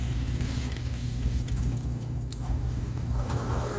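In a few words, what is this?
water spray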